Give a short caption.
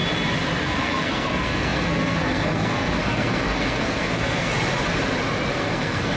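Steady background noise: an even rumble and hiss with no distinct events, like road traffic heard through walls.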